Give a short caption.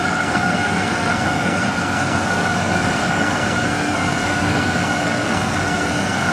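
Machine-shop noise: a steady mechanical hiss with a high whine, from machine tools running.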